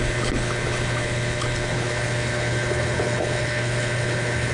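Steady low electrical mains hum with a faint hiss. Two light taps near the start as the paintbrush works in the watercolor tin.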